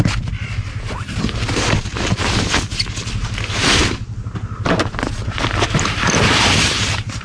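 Fabric rustling and swishing as a rucksack's drawcord top is opened and a checked cloth item is pulled out of the pack, with scattered small clicks of gear being handled. Two sharp clicks stand out, one about four and a half seconds in and one near the end.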